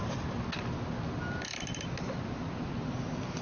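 Socket ratchet wrench clicking as it tightens the kingpin nut on a skateboard truck: a single click about half a second in, then quick runs of clicks about one and a half seconds in and near the end.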